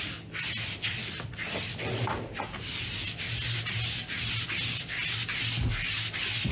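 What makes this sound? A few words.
rubbing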